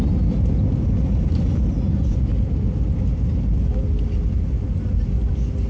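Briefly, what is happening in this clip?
Airbus A320 landing, heard from inside the cabin: a steady rumble on the final approach.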